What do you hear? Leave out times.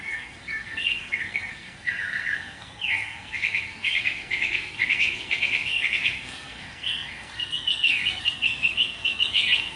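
Dawn chorus of songbirds, many chirps and short songs overlapping without a break.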